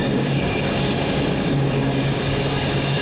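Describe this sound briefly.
Diesel train idling: a steady engine hum with fainter high whining tones above it, neither rising nor falling.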